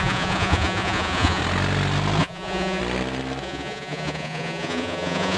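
A motor vehicle's engine running close by. There is a brief break about two seconds in, after which its note falls slowly.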